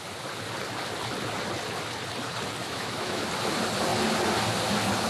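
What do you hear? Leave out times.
Water running over rocks in a small stream.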